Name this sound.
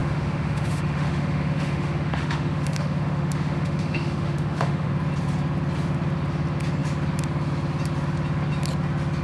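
motor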